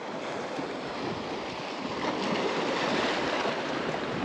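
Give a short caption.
Small sea waves washing and breaking over shoreline rocks.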